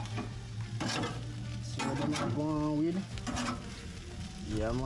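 Jerk chicken sizzling on a steel drum grill, with a few sharp clinks in the first half. A voice sounds briefly twice, near the middle and near the end.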